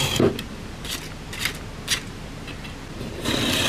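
Snap-off utility knife blade drawn along a steel ruler, slicing through a stack of paper: a soft scraping cut that ends just after the start, a sharp click, a few faint ticks, then another cutting stroke beginning near the end.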